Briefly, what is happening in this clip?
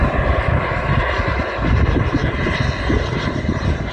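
Radio-controlled BAE Hawk model jet in flight.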